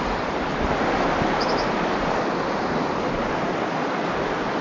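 Mountain river rushing over rocks in a shallow riffle: a steady, even rush of water.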